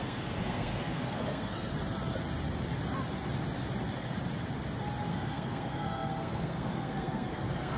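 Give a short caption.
Steady rushing outdoor background noise.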